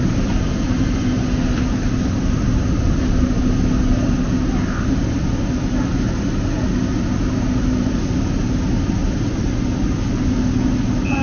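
Interior of a Muni Metro light-rail car running: a steady rumble with a constant motor hum. Near the end a string of evenly spaced short beeps begins, the door chime as the train comes to a stop at a platform.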